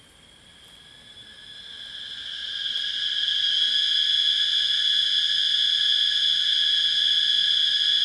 華龍巷, 埔里鎮Nantou County - Cicadas sound
In the woods, Cicada sounds
Zoom H2n MS+XY